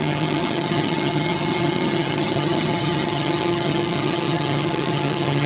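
Elite Air EAV 185AD double-screw air compressor with a permanent-magnet motor running steadily: a constant loud mechanical hum with several steady whining tones.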